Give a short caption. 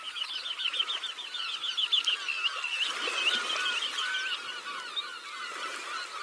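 A flock of birds calling.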